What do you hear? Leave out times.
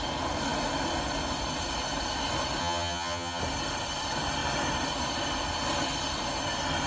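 A homemade compressed-air-fed propane forge burner.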